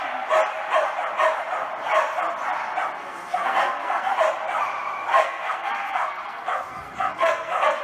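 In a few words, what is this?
dog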